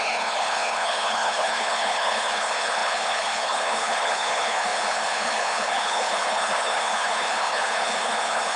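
Heat gun switched on and running steadily, blowing hot air to shrink heat-shrink tubing over a soldered cable joint: an even rush of air over a steady low hum.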